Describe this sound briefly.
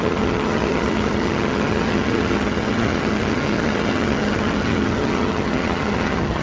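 Cat 420F backhoe loader's diesel engine working steadily as it pushes snow.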